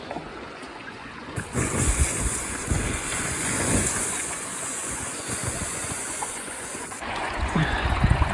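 Campfire of hot embers and heated stones being doused: a loud, steady hiss of steam starting about one and a half seconds in and cutting off sharply about five seconds later. Before and after it, the running water of a shallow stream.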